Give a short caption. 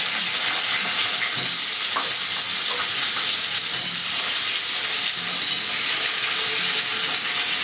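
Thinly sliced vegetables (pumpkin, flat beans, radish, potato) frying in hot mustard oil in a steel kadai, with a steady loud sizzle that starts suddenly as they go into the oil. A metal spatula stirs them now and then.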